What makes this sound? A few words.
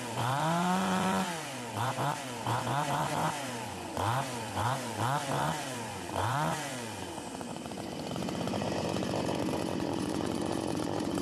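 chainsaw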